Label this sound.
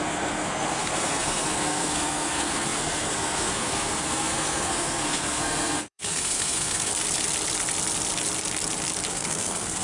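truck engine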